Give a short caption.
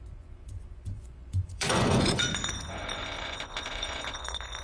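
Milk bottle toppling onto a hard floor: a couple of light knocks.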